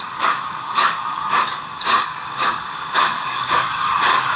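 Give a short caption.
Sound decoder of a Roco H0 DR class 93 model steam locomotive (ESU LokSound V5 micro) playing steady exhaust chuffs that come further apart as the engine slows.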